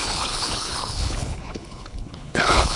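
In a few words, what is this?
breathing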